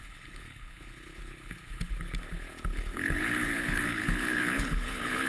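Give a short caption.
Motocross bike engine revving up and down as the rider accelerates and shifts, with wind noise on the helmet camera.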